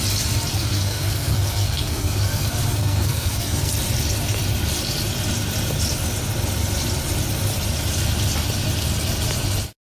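Breaded chicken pieces deep-frying in oil: a steady sizzling hiss with faint scattered crackles over a low hum. It cuts off suddenly near the end.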